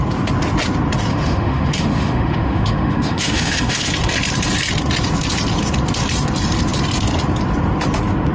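Plastic snack packet crinkling and rustling in the hands in scattered short crackles, busiest in the middle, over a steady low background hum.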